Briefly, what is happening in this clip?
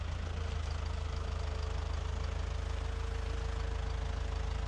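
Fendt tractor's diesel engine running steadily.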